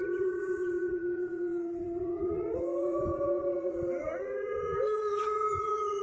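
A pack of arctic wolves howling together: several long, held howls at different pitches overlap, with new voices sliding up to join about two and a half and four and a half seconds in.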